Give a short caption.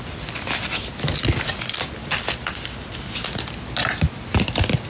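Trading-card pack wrappers being torn open and crinkled, with scattered sharp clicks and rustles as cards are handled.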